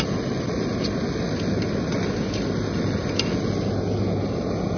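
Small backpacking gas canister stove burning with a steady low rush. A few light clicks of the metal mug being handled sound over it.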